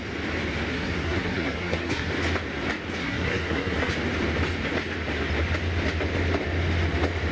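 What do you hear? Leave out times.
Passenger train running, heard from an open coach window: steady rolling rumble and rushing air, with wheels clicking over rail joints throughout.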